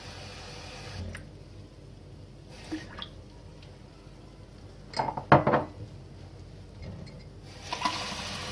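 Water from a kitchen tap running into a drinking glass to fill it. It stops after a second or so and starts again near the end, with a short clatter of glass knocking on a hard surface about halfway through.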